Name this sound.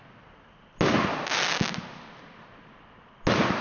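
firework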